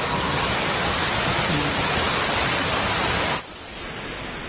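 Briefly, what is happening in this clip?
Water rushing and splashing as it swirls around the bowl of a toilet-bowl water slide, a steady rush.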